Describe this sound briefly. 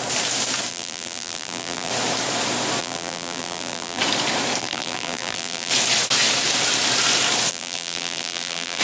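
Eggplant, red bell pepper, ground chicken and spinach sizzling in hot vegetable oil in a wok as they are stir-fried.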